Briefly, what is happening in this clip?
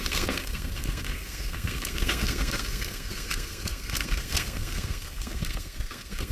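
Mountain bike riding a dirt trail: wind buffeting the chest-mounted GoPro's microphone as a steady low rumble, with many quick clicks and rattles from the bike and tyres over rough ground.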